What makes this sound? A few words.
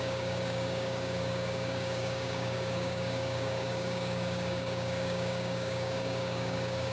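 hum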